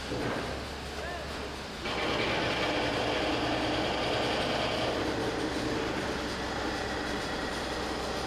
EC-1 młoty 2
EC-1 Lodz